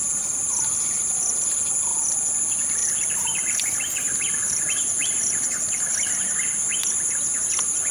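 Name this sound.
insects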